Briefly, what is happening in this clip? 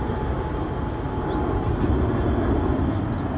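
Outdoor city ambience.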